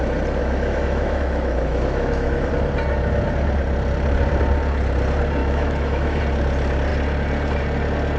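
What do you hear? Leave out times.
Bobcat S300 skid-steer loader's diesel engine running steadily as the machine works a white pine log on its pallet forks.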